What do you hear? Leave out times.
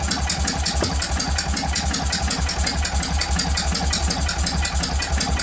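Twin-cylinder model hot-bulb (semi-diesel) engine running steadily on kerosene, with a quick, even rhythm of sharp ticks from its firing and valve gear.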